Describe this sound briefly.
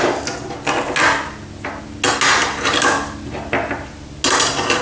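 Nickel-plated steel sockets clinking and clacking as they are picked up, set down on the bench and pushed onto the clips of a metal socket rail. The sharp metal knocks come one or two at a time in an irregular run, each ringing briefly.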